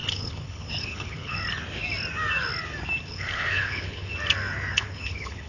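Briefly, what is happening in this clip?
Birds calling repeatedly in short chattering bursts.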